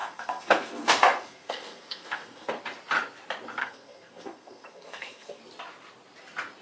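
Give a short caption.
Hand working soft cubes of margarine in a glazed earthenware dish: irregular short knocks, taps and squishes against the glaze.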